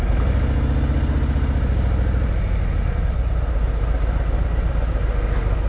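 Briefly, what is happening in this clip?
2017 Harley-Davidson Road Glide Special's Milwaukee-Eight 107 V-twin running at low speed in stop-and-go traffic, a steady loud rumble.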